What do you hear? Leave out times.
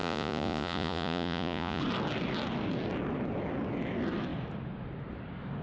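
Military jet flying low past.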